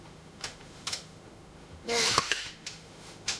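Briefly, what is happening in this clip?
Cordless drill driving long screws through pine ceiling boards. Scattered knocks and taps of the boards being handled come first.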